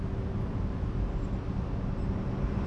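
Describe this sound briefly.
Car traffic and road noise picked up by a camera on the outside of a car.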